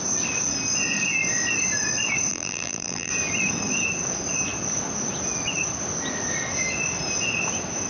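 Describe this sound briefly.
Meadow insects trilling steadily in a high, pulsing chorus.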